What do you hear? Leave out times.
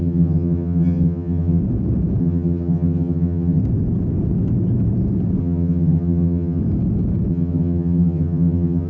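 Steady low drone of engine and airflow noise inside the cabin of an Airbus A330-300, even in level throughout.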